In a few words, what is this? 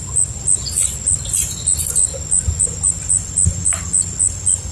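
insect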